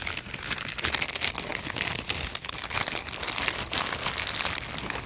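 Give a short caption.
Dense, close crinkling and rustling handling noise right at the phone's microphone.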